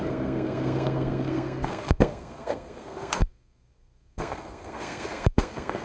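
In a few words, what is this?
motor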